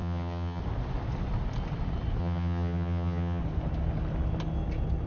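Car driving along a potholed gravel track, heard from inside: a steady low rumble of road noise with scattered light clicks.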